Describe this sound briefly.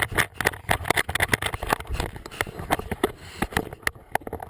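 Action-camera housing rubbing and knocking against clothing and hands while it is carried, giving many irregular clicks, scrapes and rustles, with muffled voices at times.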